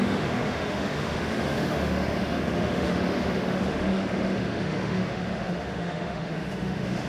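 Quarter midget race cars' small engines running together on the track, a steady drone with a constant hum, echoing in a large indoor arena.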